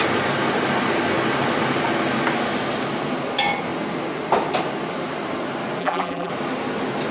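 Wooden spoon knocking several times against a stainless-steel pot, short clinks with a brief metallic ring, over a steady background hiss.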